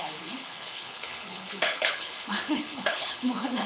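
Steel kitchen utensils being handled, with two sharp metal clinks about two seconds in, over a steady hiss. A voice murmurs briefly near the end.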